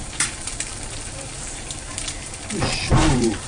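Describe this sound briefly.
Two eggs frying sunny-side up in a nonstick frying pan, sizzling steadily with scattered crackling pops.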